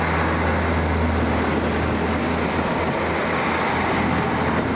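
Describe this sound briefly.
A commuter train running along the platform at close range: steady rolling and wheel noise over a low hum that shifts pitch in steps.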